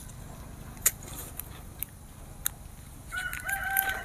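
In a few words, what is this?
rooster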